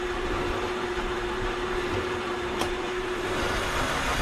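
Metal lathe running with a steady whine while a long boring bar is fed slowly into the scored bearing journal of a shaft. There is a single tick about three seconds in. The whine stops near the end as a harsher, hissing cutting noise builds.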